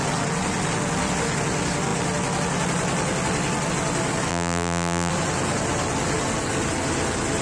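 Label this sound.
train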